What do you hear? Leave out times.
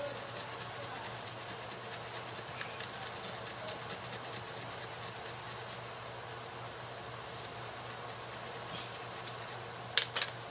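A small brush scrubbing a circuit board in rapid short strokes, pausing briefly a few times.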